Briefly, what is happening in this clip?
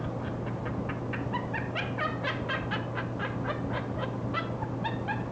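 Monk (Quaker) parakeet laughing.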